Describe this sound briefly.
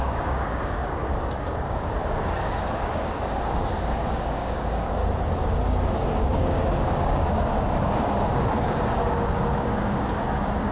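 Steady rush of motorway traffic passing below, swelling as heavier vehicles go by, with a deep rumble underneath.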